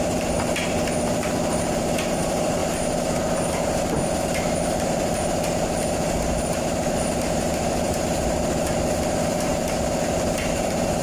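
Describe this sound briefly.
Steady mechanical hum of a machine running in the workshop, with faint taps and scrapes of a body-filler spreader being worked against a mixing board and the panel.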